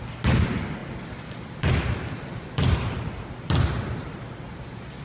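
A basketball bounced four times on a hardwood gym floor, about a second apart, each bounce echoing in the hall. It is a player dribbling in place before a free throw.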